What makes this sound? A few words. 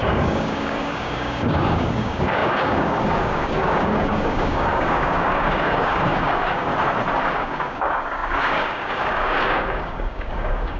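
clamshell grab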